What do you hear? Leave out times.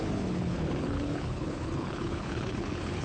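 Several motorcycles riding past in a procession, their engines running with pitch rising and falling as they throttle on and off.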